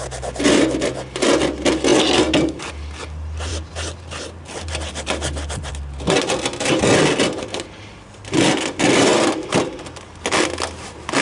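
Hands scraping and crumbling kinetic sand in a plastic tray, in irregular gritty bursts. The sand by the casting has turned hard and crunchy from the molten aluminum.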